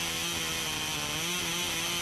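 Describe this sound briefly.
1952 Cox Space Bug .049 two-stroke glow engine running on a test stand with a 6-3 propeller, a steady high buzz at around 13,000 RPM. It is run rich, four-stroking, so the note wavers slightly.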